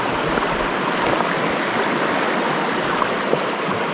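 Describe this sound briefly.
River water rushing steadily over rocks, a continuous even hiss and gurgle.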